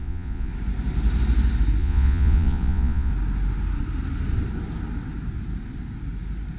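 Road traffic passing close by: car engine and tyre noise swells to its loudest about one and a half seconds in, then fades, over a constant low rumble of wind on the microphone.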